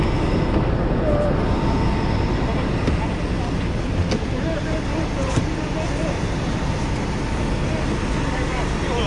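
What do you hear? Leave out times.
Steady engine noise on an airport apron: a low rumble with a faint steady whine above it.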